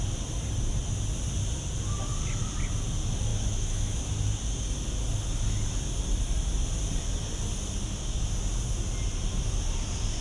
Blanca, Murcia, Spain - crickets and village sounds
crickets from the rocks nearby, village sounds and wind. recorded with olympus ls-14